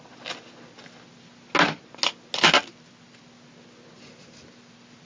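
Scissors snipping a clump of deer hair off the hide: three short, sharp, crunchy snips close together about one and a half to two and a half seconds in.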